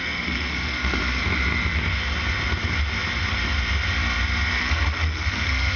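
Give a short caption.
Racing kart engine heard close up from on board at full race pace, its note climbing along the straights and falling under braking into corners several times.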